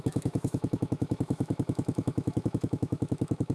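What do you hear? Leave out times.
Hawk 250 motorcycle's single-cylinder four-stroke engine running steadily at idle, heard at the muffler outlet as an even, unbroken run of exhaust pulses.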